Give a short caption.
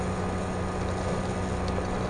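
Steady low hum with an even hiss of background noise, unchanging throughout, with no distinct events.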